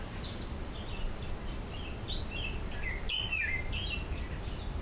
Forêt de la Roche Merveilleuse, Réunion - 20181205 120044 lg78rvsa0466 ambiance sonore CILAOS MATARUM
04:56 tec tec mouche, merle-maurice (loin)
08:20 passage hélicoptère de type robinson, exemple à isoler et à mettre à part dans les exemple de nuisances anormales.
les oiseaux chantent plus fort sur le moment mais ensuite s'arrêtent
13:28 nouveau passage hélicoptère
24:08 hélico plus loin
Il s'agit d'un petit robinson de couleur blanche.
28:39 retour calme.
Cet enregistrement est l'occasion de mesurer l'émergence acoustique
5 December 2018